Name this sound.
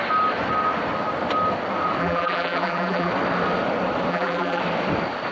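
backup alarm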